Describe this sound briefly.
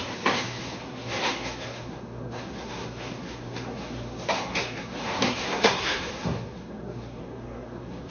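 Scattered knocks, clatter and rustling of things being handled in a kitchen, over a steady low electrical hum.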